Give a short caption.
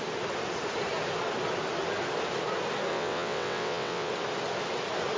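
Steady wash of ocean surf breaking on the beach, with a low murmur of people's voices mixed in.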